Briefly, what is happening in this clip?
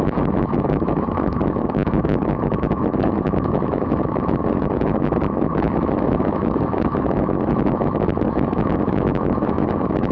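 Steady, loud wind rush buffeting a moving camera's microphone at about 27 mph, with road noise underneath.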